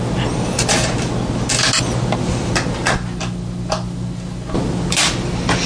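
A handful of scattered light clicks and knocks from hands working on a 3D printer's frame and bed while fitting screws, over a faint steady hum.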